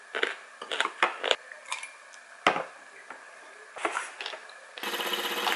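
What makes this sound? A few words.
tableware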